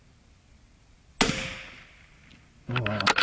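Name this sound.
rifle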